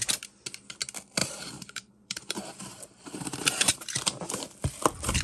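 Utility knife slicing the packing tape on a cardboard box, a run of small clicks and scratches. Near the end, louder scraping and rubbing as the cardboard flaps are pulled open.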